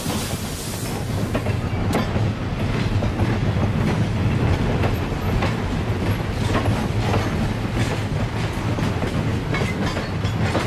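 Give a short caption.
Railroad passenger coaches rolling past with a steady rumble, their steel wheels clicking over rail joints.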